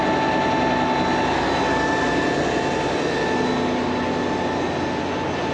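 Tanker trailer's product pump running steadily while pumping liquid chicken fat off into another tanker: a constant mechanical drone with a steady whine on top.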